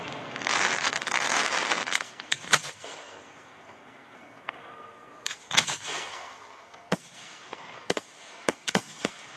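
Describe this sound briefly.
Fireworks display.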